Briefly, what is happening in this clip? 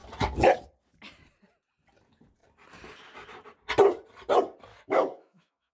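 Rottweiler puppy barking at a hair clip held out to it.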